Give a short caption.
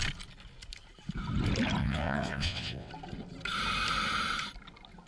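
Scuba diver breathing through a regulator underwater.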